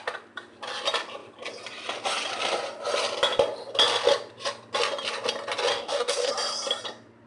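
Metal meat-mincer parts clinking and scraping against a stainless steel bowl as they are handled; the clatter stops about six and a half seconds in.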